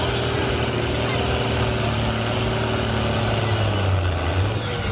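John Deere 4040's six-cylinder diesel running hard under full load while pulling a weight-transfer sled, its pitch sagging slowly as the engine is dragged down.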